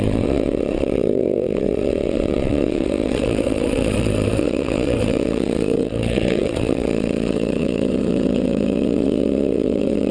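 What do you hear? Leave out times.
Enduro dirt bike engine running hard, its pitch climbing and dropping again and again as the rider accelerates and shifts gears, with a few sharp knocks from the bike over rough ground.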